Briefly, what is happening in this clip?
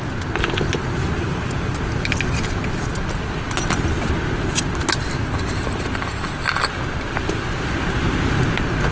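A spoon clinking against a stainless steel sierra cup now and then while a sauce is stirred in it, about a dozen light metallic taps, over a steady low rumble.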